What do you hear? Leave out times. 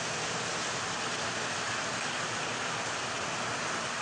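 HO-scale model freight train of tank cars rolling past on the track: a steady rushing of small wheels on the rails.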